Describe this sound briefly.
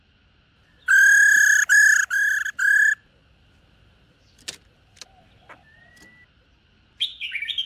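Black-throated laughingthrushes calling.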